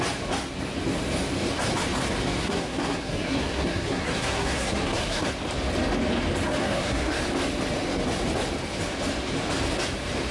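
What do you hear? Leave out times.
Bogie of a double-decker passenger coach running at speed: a steady rumble of wheels on rail, broken by frequent sharp clicks and knocks as the wheels cross rail joints. It is heard from the coach's vestibule with the outer door open.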